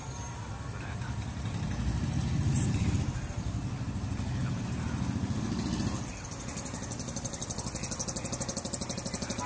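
A motor vehicle's engine rumbling, swelling louder from about one and a half seconds in, then settling into a quicker steady pulsing for the rest.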